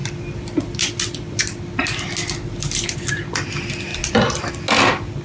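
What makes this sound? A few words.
candy wrapper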